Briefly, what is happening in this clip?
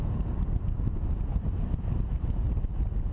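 Steady wind noise from the airflow over a hang glider in flight, buffeting the wing-mounted camera's microphone, deep and unbroken.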